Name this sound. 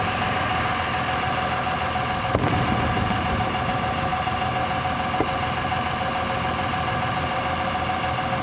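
fireworks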